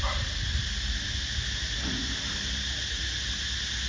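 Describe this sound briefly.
A dog barking in two short runs of barks.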